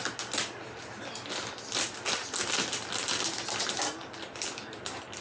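Plastic zip-top bag of shredded Parmesan being pulled open: the zip seal and the plastic crackle and crinkle in a run of quick, irregular clicks.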